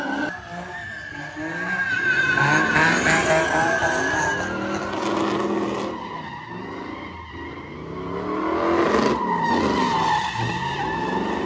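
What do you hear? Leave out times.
Car engine revving hard and falling back over and over, with tires squealing.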